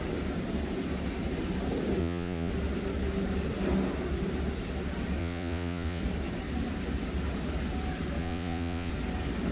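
Steady low rumble of background noise, with a faint indistinct murmur in it about two to four seconds in.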